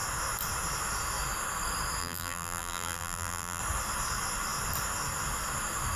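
Steady hiss from the recording microphone, with a few faint, short clicks scattered through it, like a computer mouse being clicked.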